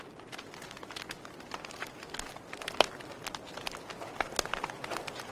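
Wood fire in a fireplace crackling: irregular small snaps and pops over a soft hiss, with one sharper pop about halfway through.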